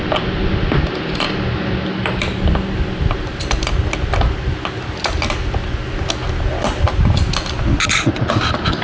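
Irregular light metallic clicks and taps of a spanner working the steering-stem nut and fork-top hardware on a motorcycle's top triple clamp, over a low steady hum.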